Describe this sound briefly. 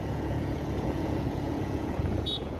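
Motorcycle engine running steadily at a cruising speed of about 40 km/h, heard from the rider's seat over road noise.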